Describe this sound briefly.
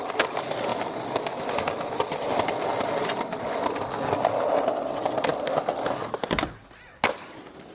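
Skateboard wheels rolling on concrete, with a few sharp clacks of the board.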